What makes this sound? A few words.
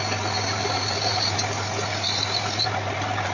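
wood lathe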